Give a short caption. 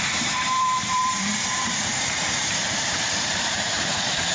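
Narrow gauge steam locomotives working at close range, a loud steady hiss of escaping steam.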